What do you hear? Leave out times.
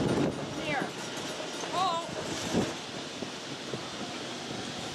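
Vintage electric streetcar rolling across a road crossing, with a steady electric hum and a few sharp wheel knocks.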